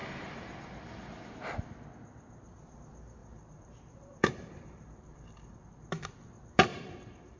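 Soft rustling noise, then a handful of sharp taps spread a second or two apart, the loudest about six and a half seconds in.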